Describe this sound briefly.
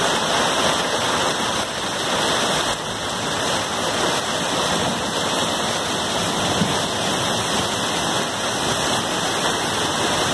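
Dime-size hail falling with rain, pelting a wooden deck and leafy shrubs: a steady, dense hiss of countless small impacts.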